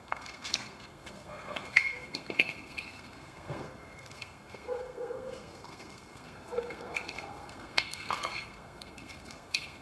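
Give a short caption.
Metal parts of a dismantled spare-wheel winch from a Land Rover Discovery 3 being handled: the housing and its steel cable clicking, knocking and clinking irregularly, with a dozen or so short squeaks in between.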